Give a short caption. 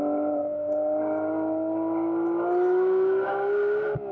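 Porsche 911 GT3's naturally aspirated 4.0-litre flat-six revving hard on track.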